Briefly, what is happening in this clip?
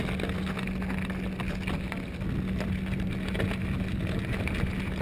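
Handmade front-wheel-drive recumbent trike rolling along a gravel trail.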